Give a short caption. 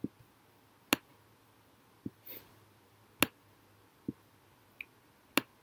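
Computer mouse clicking.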